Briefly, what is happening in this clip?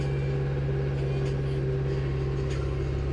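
Zetor 6340 tractor's diesel engine running steadily under load while pulling a Cambridge roller, heard from inside the cab as an even drone with faint clicks and rattles.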